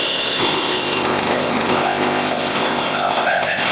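Engines of a pack of motorcycles running close together, with men's voices shouting over them.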